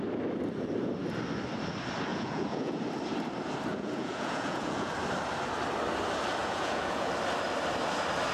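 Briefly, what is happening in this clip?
Jet engines of a Boeing 787-9 airliner, Rolls-Royce Trent 1000s, running as it taxis, a steady roar that grows gradually louder.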